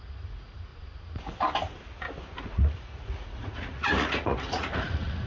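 Chickens at roost in the coop giving a few short squawks from about one and a half seconds in, the loudest near the end, with a low knock about two and a half seconds in.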